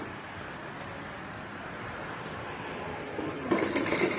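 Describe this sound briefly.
Curry being tipped from a metal cooking pan into a stainless steel bowl.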